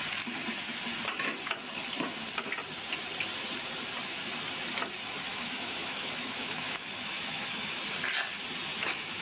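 Spiced broth sizzling and bubbling in a pan as boiled intestines are stirred through it with a metal spoon, with a few sharp clicks of the spoon against the pan.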